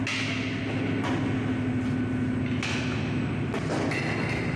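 Four sharp metal clanks, spaced irregularly, as the steel moulds of a PU shoe-sole moulding machine are handled and clamped. A steady machine hum runs under them.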